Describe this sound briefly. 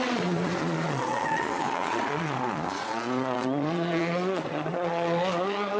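Rally car engine revved hard through tight corners, its pitch climbing and dropping repeatedly as the driver lifts, brakes and changes gear. The tyres squeal as the car slides.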